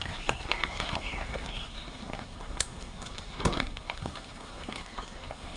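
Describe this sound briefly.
Bicycle tyres rolling down a gravel path, crunching and crackling, with irregular clicks and rattles from the bike over the bumps.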